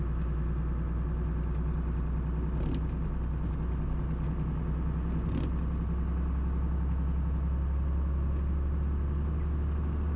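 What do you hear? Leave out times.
1994 Dodge Ram's Cummins 5.9-litre inline-six turbodiesel running steadily while driving, heard from inside the cab, its pitch shifting slightly with engine speed. A few faint clicks sound over it.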